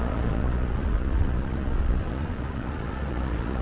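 Outdoor street noise: a steady low rumble with no distinct events.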